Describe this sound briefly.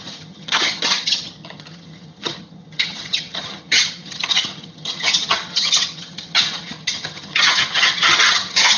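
Plastic cling wrap being pulled from its roll and crinkled by hand.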